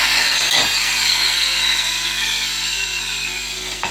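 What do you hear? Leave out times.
Corded hand-held power carving tool grinding bulk off a wooden carving.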